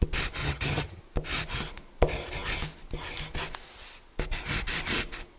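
A pen scratching across paper in quick, scratchy strokes as a signature is written, with a few sharp taps among the strokes.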